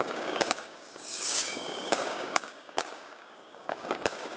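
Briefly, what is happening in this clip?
Consumer firework batteries (cakes) firing.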